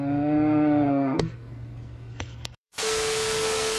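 A man's voice holds one drawn-out note for about a second and a half. After a short moment of dead silence comes a loud burst of TV-static hiss with a steady beep tone through it, about a second long: a static-glitch transition effect.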